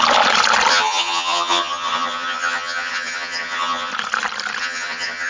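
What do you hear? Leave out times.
Water pouring in a thin stream into a double-walled glass tumbler, splashing as the glass fills.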